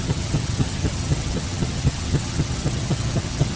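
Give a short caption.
Film projector running.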